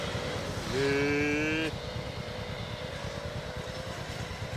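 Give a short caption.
A small engine idling with a low, rapid, steady throb.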